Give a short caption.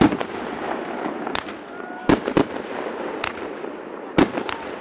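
Fireworks going off.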